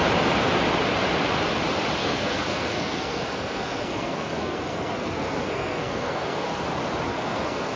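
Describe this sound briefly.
Ocean surf on a beach.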